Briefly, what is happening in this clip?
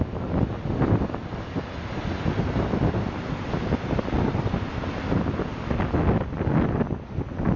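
A long freight train of stone-laden hopper wagons rolling past close by, a continuous heavy rumble and clatter of steel wheels on the rails, with strong wind buffeting the microphone.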